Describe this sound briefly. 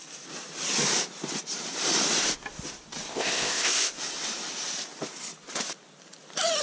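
Sleeping bag and blanket rustling and swishing as they are pulled out and spread flat by hand.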